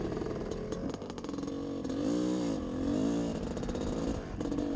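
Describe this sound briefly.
Dirt bike engine under way on a trail ride, heard from the rider's own bike, its pitch rising and falling again and again as the throttle is opened and closed.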